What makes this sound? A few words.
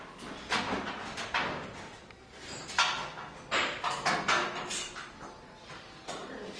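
band sawmill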